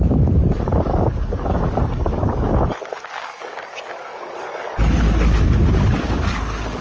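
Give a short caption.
Small waves lapping and trickling over a pebble beach.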